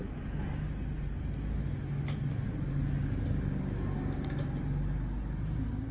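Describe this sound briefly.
Steady low hum and rumble of background machinery or traffic, with a couple of faint clicks.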